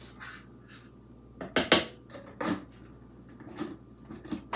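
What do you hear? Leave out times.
Kitchenware being handled and set down on a counter.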